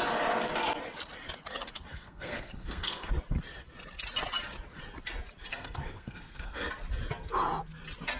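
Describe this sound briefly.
A tower climber breathing hard, with scattered clinks and knocks of hands and clip hardware on a galvanized steel lattice tower.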